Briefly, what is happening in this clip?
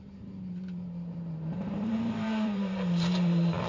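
Rally cars on a dirt stage passing one after another, their engines revving up and falling back through gear changes.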